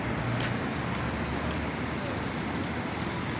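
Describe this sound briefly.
Road traffic on a wide city street: cars passing in a steady wash of engine and tyre noise.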